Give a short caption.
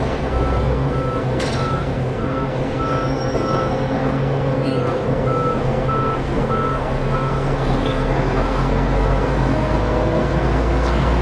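Steady engine hum of airport apron traffic.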